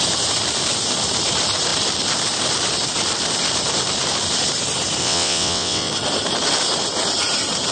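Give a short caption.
Train running along the track: a steady, unbroken rumble and rush of wheel and running noise.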